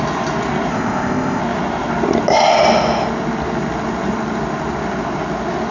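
A single sniff, about two and a half seconds in, as a person smells the aroma of a glass of beer; otherwise quiet room tone.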